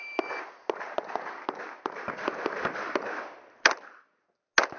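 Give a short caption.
CZ Scorpion EVO 3 S1 9mm carbine fired in quick semi-automatic strings.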